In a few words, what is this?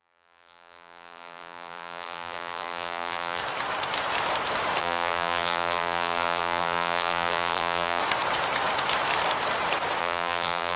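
rain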